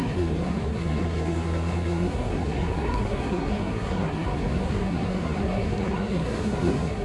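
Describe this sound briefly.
Scania K230UB bus's 9-litre five-cylinder Scania DC9 diesel engine droning steadily under way, heard from inside the passenger cabin together with road noise.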